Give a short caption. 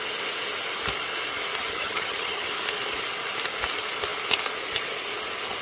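Steady sizzle of a seared venison shank in the still-hot stainless Instant Pot insert, just off sauté mode, with a few light ticks as gravy powder is shaken from a packet onto it.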